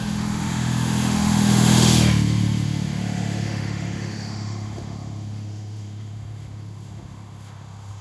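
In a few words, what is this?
motor vehicle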